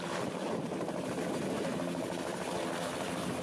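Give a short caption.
Turbine helicopter heard from inside the cabin in flight: a steady drone of engine whine and rotor hum.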